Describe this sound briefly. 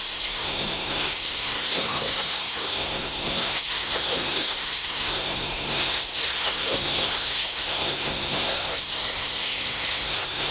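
High-pressure washer jet spraying water onto a truck cab: a steady, loud hiss of spray that shifts a little in tone as the jet moves over the panels.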